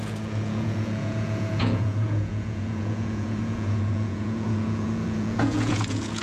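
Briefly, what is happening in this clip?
Aluminium can crusher and blower running, crushed cans rattling as they are blown into a shipping container.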